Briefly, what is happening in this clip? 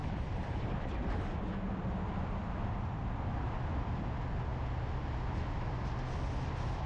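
Steady road and engine noise of a moving vehicle.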